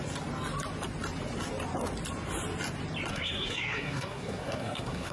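A person chewing a mouthful of food, with small wet mouth clicks scattered throughout. A brief high chirp comes a little before three and a half seconds in.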